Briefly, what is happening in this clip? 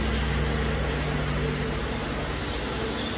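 Mercedes-Benz Arocs rear-loader garbage truck's diesel engine running as the truck pulls away and drives off.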